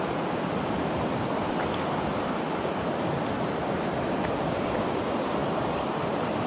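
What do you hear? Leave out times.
Steady rush of a trout river's running water, an even unbroken noise with no changes.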